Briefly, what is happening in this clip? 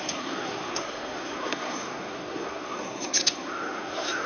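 Light metallic clicks of homemade steel-rod blacksmith tongs being handled, their jaws and pivot knocking together: about eight scattered clicks.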